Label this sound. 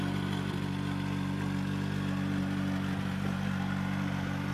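rally car engine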